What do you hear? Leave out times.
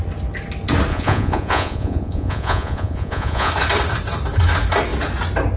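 Kitchen handling sounds while a pizza is topped: scattered light knocks and clicks of utensils and containers.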